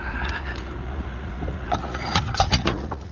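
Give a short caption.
Steel wire rope, chain and a snatch block being handled on a wooden trailer deck.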